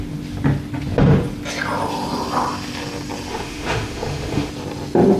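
Objects knocked and handled on a tabletop: a sharp knock about a second in, faint handling noise after it, and a second cluster of knocks about five seconds in.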